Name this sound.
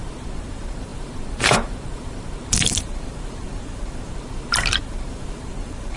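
chopsticks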